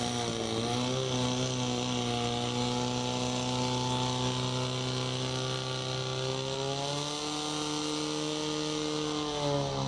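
Portable fire pump's engine running hard at high revs, a steady drone as it pumps water to the attack hose lines. Its revs climb about six and a half seconds in, hold higher, then drop back near the end.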